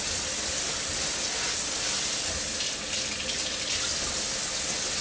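Kitchen faucet running a thin stream of water into a stainless steel sink basin. The splashing gets brighter for about a second, two and a half seconds in.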